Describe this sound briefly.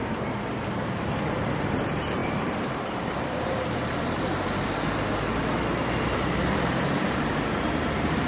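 Tatra T3 tram running along street track among city traffic, growing gradually louder as it approaches.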